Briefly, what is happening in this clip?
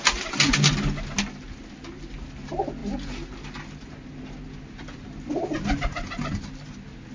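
A flock of domestic pigeons cooing steadily, with a few sharp wing flaps and flutters breaking in now and then.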